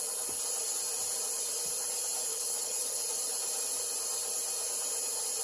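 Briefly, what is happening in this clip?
Electric stand mixer running steadily, its dough hook turning through wet yeast bread batter as flour is worked in; an even motor hum and whine with no change in speed.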